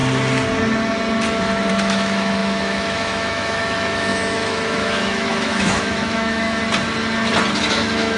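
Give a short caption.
Fully automatic horizontal hydraulic cardboard baler running, a steady machine drone with several steady tones that shift in pitch, and scattered clicks.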